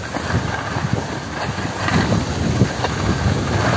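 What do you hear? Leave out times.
Wind rushing and buffeting over the microphone during a downhill ski run, with the hiss and scrape of skis on packed, tracked snow, swelling and easing as the skier turns.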